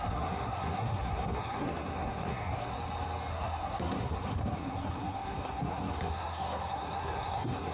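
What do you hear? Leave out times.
Small fishing boat's outboard motor and deck rope hauler running with a steady hum and a steady whine. Scattered knocks and thuds come as shrimp basket traps are hauled aboard and handled on deck.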